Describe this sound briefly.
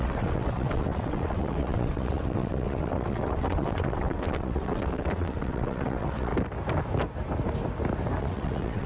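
Wind buffeting a phone microphone in an open-top convertible moving at speed.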